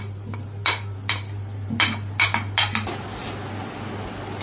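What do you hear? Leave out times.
Serving spoon and ceramic plates clinking as rice is dished out of a pot.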